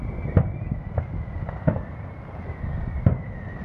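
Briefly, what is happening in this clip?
Distant fireworks display.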